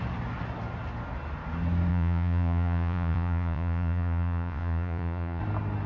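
Steady low diesel-engine drone from the approaching track-maintenance train, setting in about one and a half seconds in and holding even.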